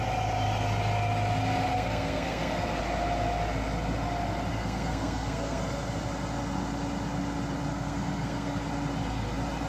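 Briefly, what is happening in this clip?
JCB tracked excavator's diesel engine running under working load as the boom and bucket dig through sticky mud, with a high steady whine that comes and goes with each movement.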